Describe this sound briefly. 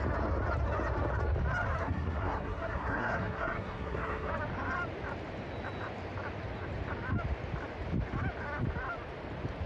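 A flock of Brant geese calling.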